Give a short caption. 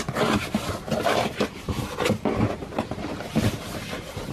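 A cardboard shipping box being opened and handled: scraping, rustling and knocks of the cardboard, with a few louder thumps as the box is tipped and the shoebox inside is slid out.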